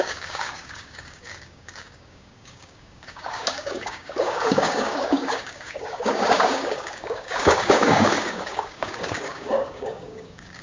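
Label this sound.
fish splashing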